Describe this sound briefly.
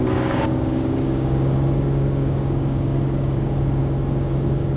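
Cessna P210's 310-horsepower piston engine and propeller at takeoff power during the takeoff roll, a steady loud drone heard from inside the cabin.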